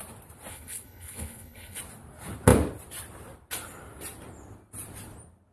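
Scattered knocks, scuffs and footsteps from handling a foam-board kayak panel as it is pressed into place on its glued seam, with one loud thump a little before the middle.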